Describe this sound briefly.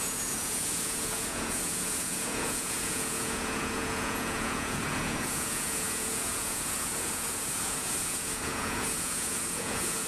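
Tile-making plant machinery running steadily.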